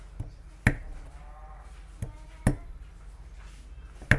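Cleaver chopping through fresh areca nuts onto a wooden chopping board: three sharp chops roughly one and a half to two seconds apart, with two lighter taps between them.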